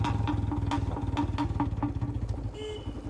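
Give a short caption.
Royal Enfield Bullet Standard 350's single-cylinder engine running loud through a free-flow long Punjab bottle silencer with a C-type bend pipe.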